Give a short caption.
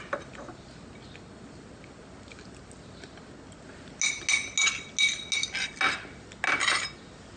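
Metal spoon clinking and scraping against a ceramic bowl while the last of the mung bean stew is scooped up. The clinks come in quick ringing clusters.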